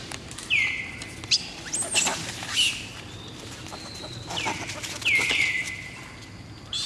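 Short high-pitched animal calls, each sliding down and then held briefly, repeated four times, with a quick rising squeak and smaller chirps in between.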